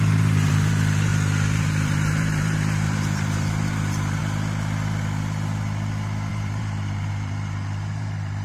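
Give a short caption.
Mini tractor's diesel engine running steadily under load while it pulls a single-furrow plough through unbroken sod.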